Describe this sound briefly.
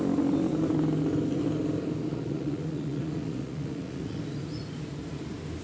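A motor vehicle engine running nearby.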